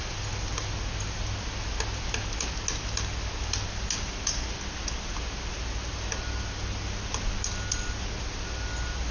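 Irregular sharp taps and clicks, about a dozen over several seconds, from animals feeding at a tree-mounted feeder, with short high bird chirps and a steady low rumble underneath.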